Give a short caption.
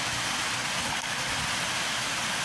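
Strongly carbonated soda water poured from a plastic bottle into a glass of ice, fizzing, with a few light clicks over a steady background hiss.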